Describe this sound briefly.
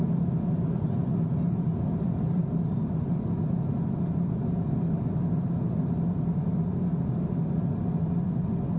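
Steady engine and airflow noise inside the cabin of a Boeing 777-200 in cruise, an unchanging low rumble with no rises or breaks.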